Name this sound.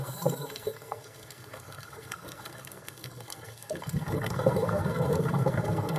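scuba regulator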